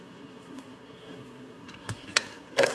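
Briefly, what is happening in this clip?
Seasoning containers being handled and shaken over a cooking pot.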